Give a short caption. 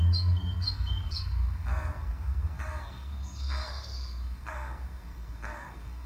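Birdsong.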